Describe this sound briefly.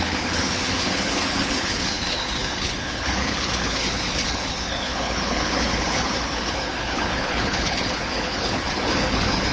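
DAF bus's Cummins C-series straight-six diesel running under way, heard loud from inside the cab over the engine cover.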